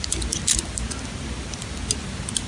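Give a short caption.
Metal bangle bracelets and rhinestone rings clicking and tapping together as they are turned over in the fingers.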